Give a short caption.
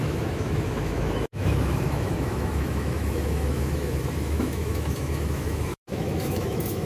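Steady roadside traffic noise.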